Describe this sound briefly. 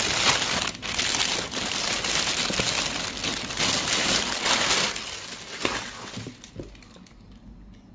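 Thin plastic carrier bag crinkling and rustling as hands pull it open and off a cardboard cake box.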